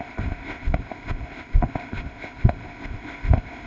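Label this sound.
footsteps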